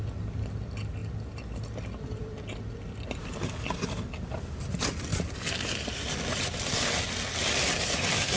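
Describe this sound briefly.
Close-up chewing of a brisket sandwich topped with crispy fried onions.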